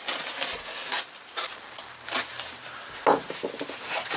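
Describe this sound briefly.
A cardboard parcel being opened by hand: packing tape tearing and cardboard flaps rustling and scraping in irregular bursts.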